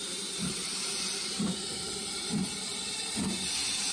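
BR Standard Class 4 steam tank locomotive pulling away, with four exhaust chuffs about a second apart that come slightly faster as it gathers speed. A steady hiss of steam runs underneath.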